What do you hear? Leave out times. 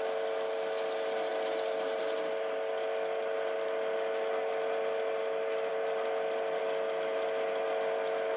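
TV16 lathe running steadily, its drive giving a constant whine of a few close pitches while a boring bar cuts inside the bore of a duralumin blank.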